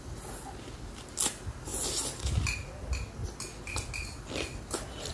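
Close-up chewing and biting of food, the mouth working on a raw red pepper slice, with a few sharp crunches among the steady chewing.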